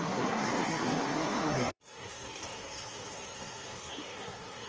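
Steady rush of a fast-flowing river. It cuts off about two seconds in, giving way to quieter outdoor background with a few faint high chirps.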